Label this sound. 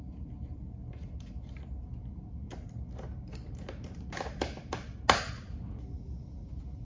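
screwdriver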